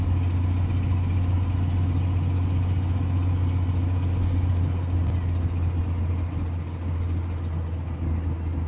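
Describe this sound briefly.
1986 Ford F-150 pickup's engine running steadily as the truck drives along at an even speed, heard from inside the cab as a deep, steady drone.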